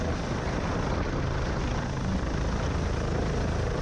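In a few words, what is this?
helicopter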